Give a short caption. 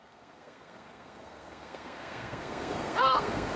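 Wind and water ambience fading in from silence.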